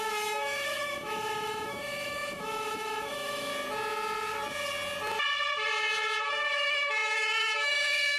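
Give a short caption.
German two-tone fire-engine siren (Martinshorn) alternating steadily between a high and a low note, over fire-truck engine and road noise.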